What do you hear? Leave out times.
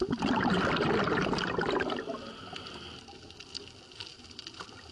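A scuba diver's breathing heard underwater.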